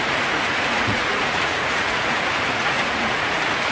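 A steady, even hiss of noise that does not change.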